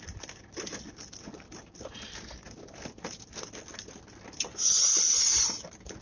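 Sipping an iced drink through a straw from a plastic cup: faint sucking and crackling clicks, then a loud breathy hiss lasting about a second, about five seconds in.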